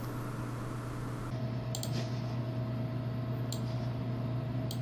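A few sharp computer mouse clicks, four spread over several seconds, over a steady low electrical hum, with a hiss in the first second and a half.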